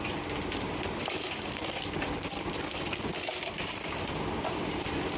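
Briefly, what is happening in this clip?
Steel tracks of a Caterpillar 374 excavator crunching and creaking over wooden timbers laid on the road: a dense, continuous crackling with scattered sharp knocks.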